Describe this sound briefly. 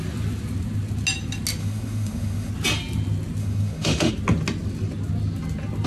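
Stainless steel tongs clinking against a metal pan and a ceramic plate while spaghetti is served, with several sharp clinks.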